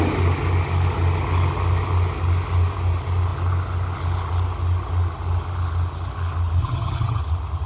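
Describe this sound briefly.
Diesel railcar express train passing at speed over a short rail bridge: its running noise builds to a peak and fades away.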